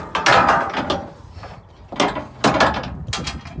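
Steel skid plate scraping and rattling against the vehicle's underside in about four rough bursts as it is pushed up over the stock skid into place.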